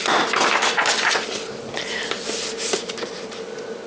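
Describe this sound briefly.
Paperback picture book being opened and its pages flipped by hand: irregular rustles and flaps of paper.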